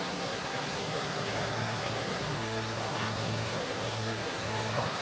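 Busy shopping-mall ambience: a steady rush of noise with indistinct chatter of many people underneath.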